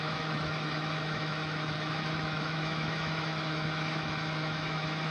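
Electric blender motor running steadily at one constant speed, blending juice.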